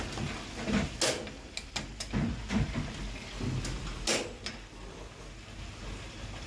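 Chicken deep-frying in a pan of hot oil with a steady sizzle, broken by a few sharp metallic knocks as the pan is handled on the gas stove's grate; the two loudest come about a second in and about four seconds in.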